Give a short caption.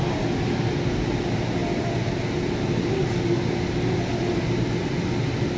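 Breda P2550 light-rail car heard from inside, running with a steady rumble of wheels on rail and a constant hum, slowing as it rolls into a station platform.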